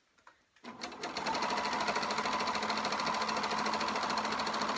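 Serger (overlock machine) starting up about a second in and running fast and steady as it stitches over the edge of the fabric.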